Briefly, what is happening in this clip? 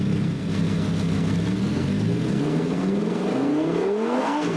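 2018 Lamborghini Huracán Performante's naturally aspirated 5.2-litre V10 blipped up from idle several times in quick succession, each rev rising sharply and falling straight back.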